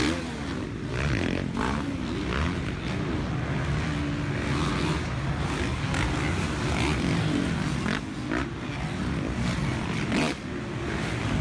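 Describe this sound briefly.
Motocross dirt bike engines revving hard as the bikes race past, their pitch rising and falling as riders open and close the throttle, with several bikes heard at once.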